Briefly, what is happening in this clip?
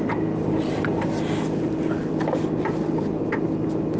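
Torque wrench with an O2 sensor socket clicking as it tightens a new upstream oxygen sensor toward 31 ft-lb: scattered short metallic clicks.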